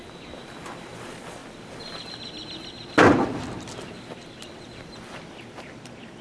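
A single sharp bang about two and a half seconds in, dying away with a short ringing tail.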